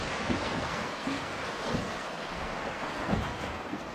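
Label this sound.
river water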